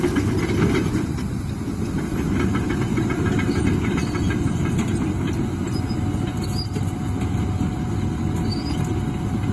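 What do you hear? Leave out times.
Caterpillar D5R2 XL bulldozers working, their diesel engines and crawler tracks running steadily under load.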